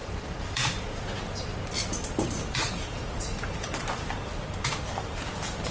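Computer keyboard keys clicking at an irregular pace while typing, with two louder keystrokes about a half and two and a half seconds in, over a low steady hum.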